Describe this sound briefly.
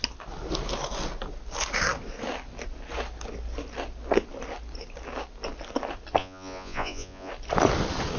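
Close-up eating of a crunchy, seasoned fried snack: crisp bites and crunching with chewing in a continuous run.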